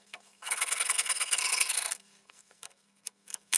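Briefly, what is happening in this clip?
Thin wooden strip being worked by hand with an abrasive or cutting tool.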